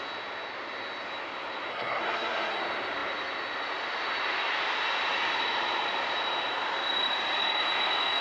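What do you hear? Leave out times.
Boeing 747-400 freighter's four jet engines running at low thrust while it taxis.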